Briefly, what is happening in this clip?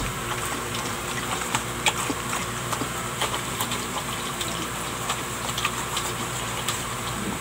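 A husky lapping milky food from a bowl: a steady run of small wet licking clicks.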